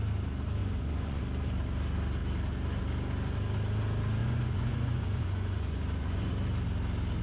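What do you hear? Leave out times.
Can-Am Maverick side-by-side's engine running at low speed, a steady low drone heard from the seat as the machine rolls slowly over grass and dirt.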